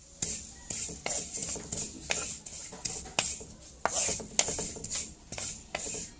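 Sesame seeds being dry-toasted in a pan and stirred with a wooden spatula: repeated scraping strokes, about two a second, each with the hiss and rattle of the seeds sliding over the metal.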